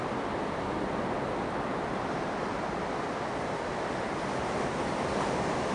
Jinhu Township, Kinmen County - At the beach
At the beach, Sound of the waves
Zoom H2n MS+XY
福建省, Mainland - Taiwan Border